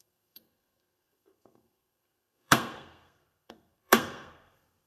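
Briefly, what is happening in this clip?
Hammer blows on a small steel piece resting on the anvil face of a bench vise.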